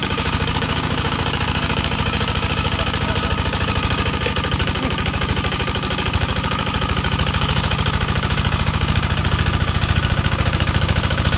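Kubota RT140 walking tractor's single-cylinder diesel engine running with a rapid, even firing beat as it hauls a loaded cassava trailer through mud, getting a little louder about six and a half seconds in.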